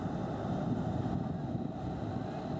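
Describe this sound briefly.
Diesel engine of a bobtail semi tractor running as the tractor drives slowly past, growing gradually louder, with a faint steady high whine above the engine noise.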